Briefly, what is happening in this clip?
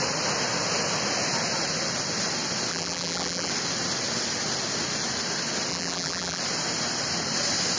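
Waterfall pouring over rocks: a steady rushing of water that does not let up.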